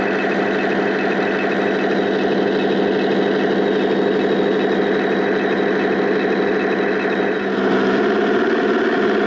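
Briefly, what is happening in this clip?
Radio-controlled toy tank's sound unit playing a steady simulated tank engine.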